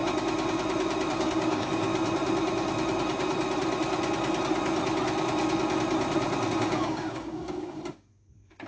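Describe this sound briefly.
CNY E960 computerised sewing/embroidery machine sewing a decorative stitch.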